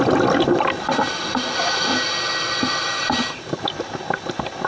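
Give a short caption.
Scuba diver breathing through a regulator, heard underwater.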